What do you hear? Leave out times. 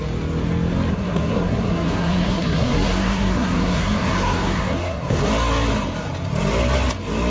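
Side-by-side UTV engine running under load as it crawls up a rock ledge.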